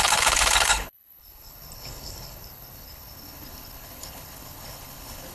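A rapid burst of camera shutter clicks for about a second, then, after a brief gap, faint forest ambience with a steady high-pitched insect drone.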